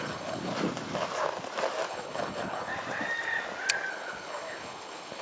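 Hoofbeats of a horse cantering on arena sand, soft irregular strokes. About three seconds in, a rooster crows once, a drawn-out call lasting over a second, with a single sharp click partway through it.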